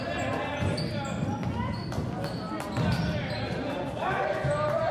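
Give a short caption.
Basketball being dribbled on a hardwood gym floor, the bounces echoing, amid continuous voices of players, coaches and spectators in a large gym.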